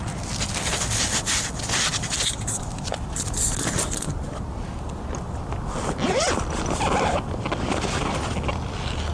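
Clothing being handled: a series of short, quick scraping strokes and rustles, with a few brief sliding sounds around the middle.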